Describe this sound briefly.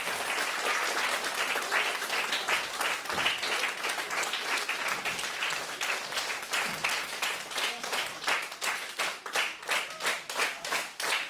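Audience applause.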